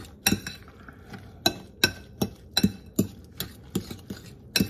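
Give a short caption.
A utensil clinking against a glass mixing bowl while stirring a wet bean-sprout and egg mixture.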